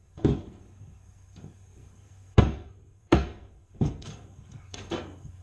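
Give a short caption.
Tools and a tape measure being handled and set down on a plywood work surface over a sheet of grille mesh: a series of sharp knocks and clacks.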